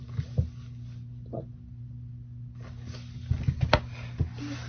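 Soft knocks, clicks and rustles of a hardcover picture book being handled and moved about, loudest in a quick cluster of clicks about three and a half to four seconds in, over a low steady hum.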